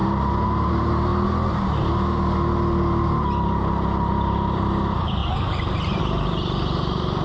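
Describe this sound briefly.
Indoor rental go-kart's single-cylinder four-stroke petrol engine heard on board, its pitch rising along the straights and dropping into the corners.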